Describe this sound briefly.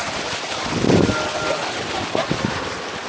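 Steel pétanque boules thrown onto a gravel court, landing with a few short clicks and thuds over a steady background hiss.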